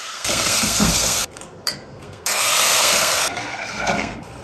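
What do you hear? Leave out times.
Kitchen work sounds in quick succession: water running in several stretches of steady hiss, with knocks and scrapes of pots and utensils between them.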